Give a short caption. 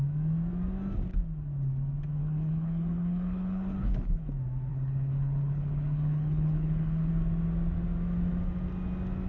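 Mercedes SLK 230 Kompressor's supercharged 2.3-litre four-cylinder engine pulling hard at full throttle with the revs climbing.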